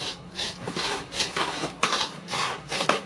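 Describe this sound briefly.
Gloved fingertips and a small stick scratching and rubbing the surface of fresh cement render, texturing a carved faux-stone wall.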